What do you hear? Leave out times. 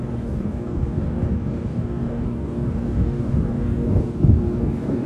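A Barnes Quintet motor cruiser's engine running steadily underway, with wind rumbling on the microphone.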